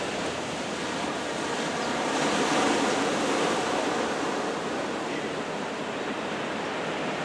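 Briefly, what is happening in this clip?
Strong wind and rough sea.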